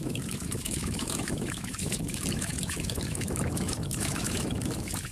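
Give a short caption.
Wind buffeting the microphone in a steady low rumble, over water sloshing and splashing as hands rub pieces of dried fish in a steel basin of water.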